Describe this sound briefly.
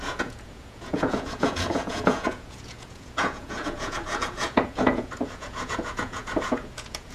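Small sanding block rubbed back and forth along the edge of a thin laser-cut wooden part.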